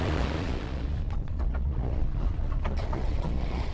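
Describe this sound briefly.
Small motorboat's engine running steadily at speed, with wind on the microphone and water rushing past the hull.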